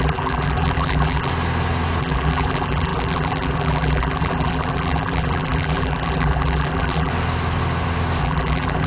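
Van's RV-9A light plane's piston engine and propeller running steadily in flight, heard inside the cockpit: an even drone at a constant pitch with a steady hiss over it.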